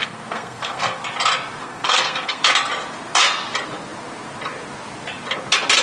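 Irregular metallic clicks and clinks of bolts and a steel bash plate being handled and lined up, with a few quick runs of ticks.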